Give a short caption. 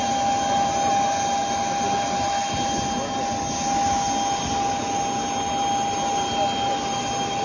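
Steady whine of a jet aircraft engine running on the apron, a constant high tone over rushing noise.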